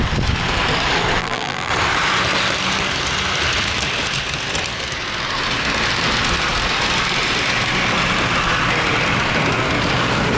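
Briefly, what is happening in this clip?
HO-scale Tyco train running around its track: a steady rushing clatter of small wheels on the rails and the locomotive's motor, swelling and fading as the train passes close by and moves off around the loop.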